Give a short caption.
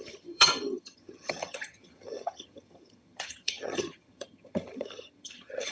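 Close-up chewing and mouth sounds of a person eating a fried pirozhok, in short irregular bursts.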